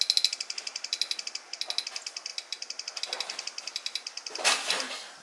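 Large brown cicada (aburazemi) shrilling: a fast, high-pitched train of pulses that fades away and stops a little before four and a half seconds in, followed by a brief rustling burst, the loudest moment of the stretch.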